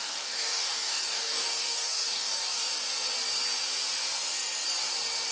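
Esky Honey Bee King V3 electric RC helicopter spun up and held light on its skids, its motor and rotor blades making a steady high-pitched whine and whir.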